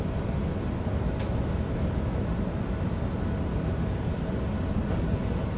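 Steady low rumble of a Tokaido Shinkansen N700-series train, heard inside the passenger cabin as it runs into a station stop.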